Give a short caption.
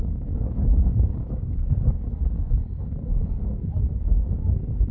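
Wind buffeting the microphone.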